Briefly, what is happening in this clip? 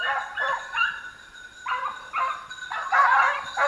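A pack of hunting bassets (petit basset griffon vendéen and basset fauve de Bretagne) giving tongue on a wild boar's scent trail, a run of rapid, overlapping bays.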